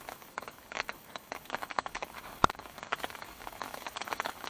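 Hail and rain striking nearby surfaces: a dense run of irregular sharp ticks over a faint hiss, with one louder click a little past halfway.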